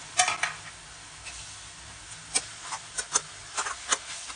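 Sharp clinks of a metal ladle knocking and scraping against a steel wok as frying mustard greens are stirred, a pair of clinks about half a second in and a scattered run of them in the second half, over a faint steady sizzle of the greens in oil.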